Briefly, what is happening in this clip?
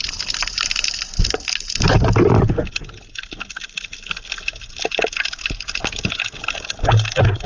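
Underwater water sounds through a submerged camera: a muffled rush and bubbling.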